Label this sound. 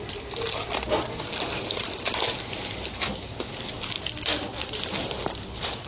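tape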